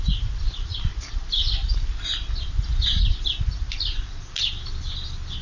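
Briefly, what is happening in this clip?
Small birds chirping in quick, repeated calls, over a low rumble on the microphone.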